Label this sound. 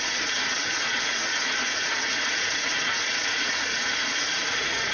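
belt sander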